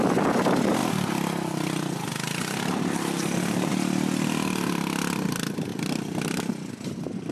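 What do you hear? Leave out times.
Three-wheeler ATV engine revving hard and easing off again and again as it spins doughnuts on wet, slippery ground.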